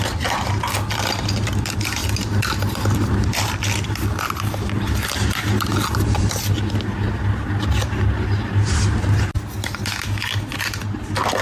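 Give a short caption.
Small plastic toy kitchen pieces clicking and clattering as they are picked up and handled, with some crinkly rustling.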